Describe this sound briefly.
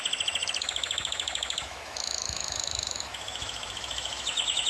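A songbird singing continuously.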